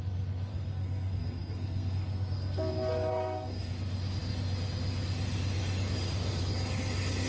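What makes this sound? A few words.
freight train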